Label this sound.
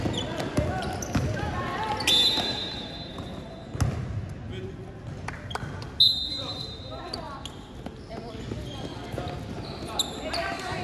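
whistle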